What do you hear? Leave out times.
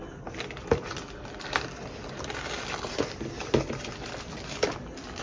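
Thin plastic bag around a mechanical keyboard crinkling and rustling as the keyboard is handled and lifted from its cardboard box, with scattered light taps.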